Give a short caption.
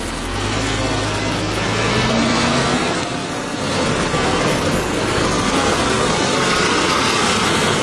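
City street traffic: large vehicle engines running and passing close, their pitch rising and falling several times over a steady rumble of road noise.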